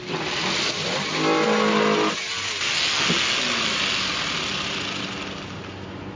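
Corded jigsaw cutting through hardboard, its motor whining, then cutting off sharply a little over two seconds in. A broad rushing noise follows, swelling and then fading away over the next few seconds.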